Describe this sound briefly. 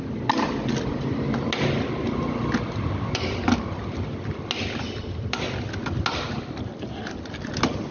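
Miniature circuit breakers being handled and snapped onto the DIN rail of a three-phase distribution board: a string of sharp, irregular clicks and knocks, over a steady low background rumble.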